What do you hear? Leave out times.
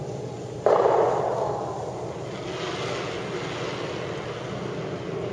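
Curling delivery.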